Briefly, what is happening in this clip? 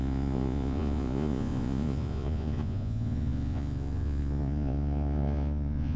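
2004 Suzuki Eiger 400 ATV's single-cylinder four-stroke engine running steadily under way while pushing a snowplow blade.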